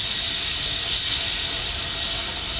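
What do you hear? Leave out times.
BR Standard Class 7 'Britannia' steam locomotive 70013 Oliver Cromwell drawing in and passing with a loud, steady hiss of steam.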